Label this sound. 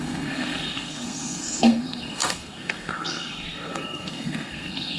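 fishing gear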